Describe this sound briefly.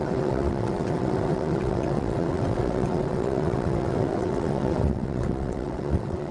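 Cabin noise of a Boeing 737-300 taxiing.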